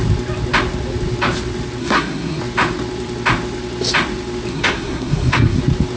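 Kitchen knife slicing kamansi (breadnut) on a wooden cutting board: dull knocks and scrapes of the blade against the board at the start and again near the end. A steady faint ticking, about one and a half clicks a second, and a low hum run underneath.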